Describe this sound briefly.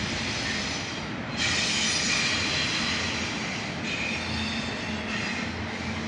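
Freight train of double-stack intermodal well cars rolling steadily past: a continuous rumble of steel wheels on rail with scattered clicks.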